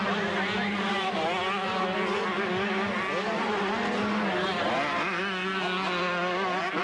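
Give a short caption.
Several two-stroke motocross bikes racing. Their engines rev up and drop back over and over, overlapping one another, over a steady low drone.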